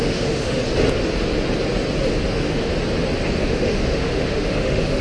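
Steady low rumble of a crowded exhibition hall, with a faint background murmur of voices.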